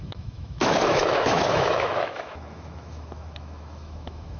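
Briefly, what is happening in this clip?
Four shotgun shots.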